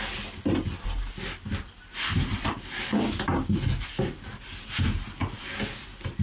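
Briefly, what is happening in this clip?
Long, thin wooden rolling pin (oklava) rolling and rubbing over yufka dough on a round wooden pastry board, with repeated irregular knocks of wood on wood as the sheet is rolled out thin.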